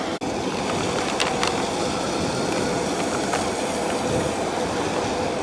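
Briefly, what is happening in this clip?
Steady waterfront ambience.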